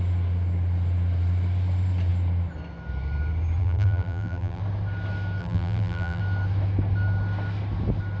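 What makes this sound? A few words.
bulldozer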